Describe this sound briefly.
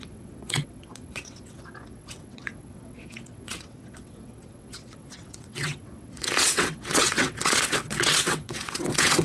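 Slime being worked by hand.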